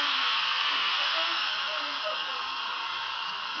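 Model electric locomotive running slowly, its small motor and drive giving a steady high whir, with faint voices in the background.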